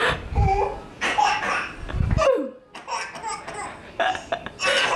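Toddler girl laughing in repeated bursts of giggles, with short breaks between them.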